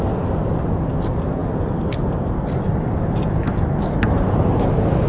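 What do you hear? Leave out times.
Steady rumble of water pouring through a spillway, with a few light clicks from a spinning reel being wound in and handled.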